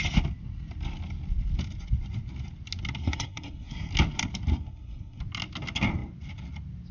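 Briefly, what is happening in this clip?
Clear plastic blister tray and bag crinkling and crackling in several irregular bursts as a packaged action figure is handled. A steady low rumble runs underneath.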